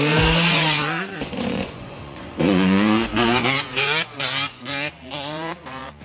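Dirt bike engine running steadily, then revved in a series of short throttle blips from about two and a half seconds in, each rising and falling in pitch.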